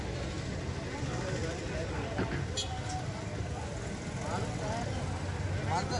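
Street background: a steady low hum of road traffic, with people talking nearby and one sharp knock about two and a half seconds in.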